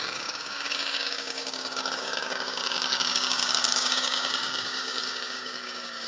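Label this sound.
snowmobile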